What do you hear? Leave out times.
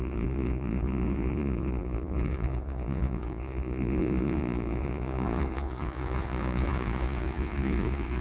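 Mamod Bolton Diesel model locomotive and flat wagon running along garden-railway track, heard from a camera riding on the train: a steady rumble of motor and wheels on the rails, with a few faint clicks.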